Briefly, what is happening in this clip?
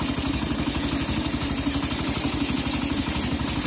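Kentavr MB 1010DE-6 walk-behind tractor's single-cylinder 10 hp diesel engine running steadily while the machine drives along, with a fast, even firing beat.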